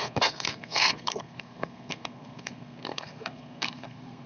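Clear plastic bag crinkling and rustling as sleeved trading cards are handled and packed into it: a dense run of crackling rustles in the first second or so, then scattered light plastic clicks and ticks.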